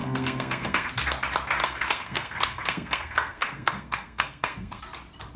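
Small audience clapping as the trio's last chord dies away at the start; the applause thins out and fades near the end.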